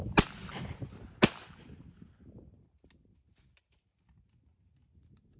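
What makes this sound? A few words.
shotgun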